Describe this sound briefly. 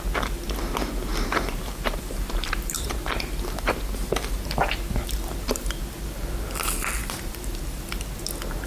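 Close-miked biting and chewing of a chocolate-glazed ice cream bar on a stick, with many small crackling clicks as the chocolate shell breaks.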